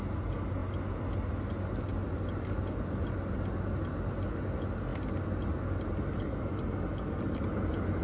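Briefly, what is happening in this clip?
2008 Chevrolet Malibu's four-cylinder engine idling: a steady low hum.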